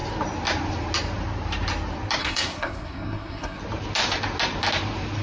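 Scattered sharp clicks and taps, about seven in all, the loudest a little past the middle, as the fittings and valve of a central-heating filling loop are handled, over a low steady hum.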